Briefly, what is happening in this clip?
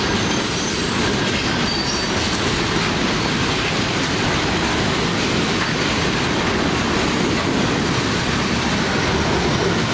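Freight train cars rolling past at close range: a steady rumble and clatter of steel wheels on the rails.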